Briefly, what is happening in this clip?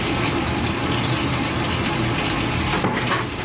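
A pot cooking on the stove, heard as a steady hiss of steam or boiling with a low hum underneath. Four light knocks or clinks are spread through it.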